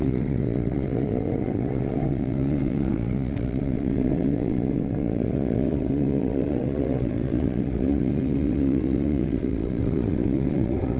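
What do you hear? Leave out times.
Honda CBR600RR's inline-four engine heard from on board, accelerating through the gears.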